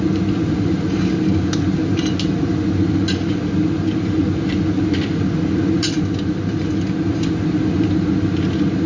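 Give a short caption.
Metal spatula scraping and clicking against a steel wok and crab shells as cooked crabs are lifted out onto a plate, a dozen or so scattered clicks over a steady low rumble of kitchen noise.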